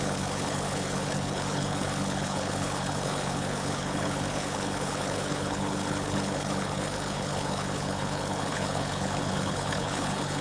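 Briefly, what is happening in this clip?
Walk-behind gas lawn mower engine running steadily while being pushed over leaf-covered grass.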